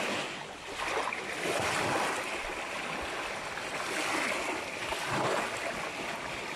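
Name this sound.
waves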